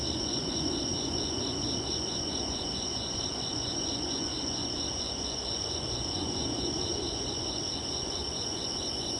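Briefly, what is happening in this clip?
Night chorus of autumn insects: several high, steady trills layered together, one of them rapidly pulsing, over a faint low background rumble.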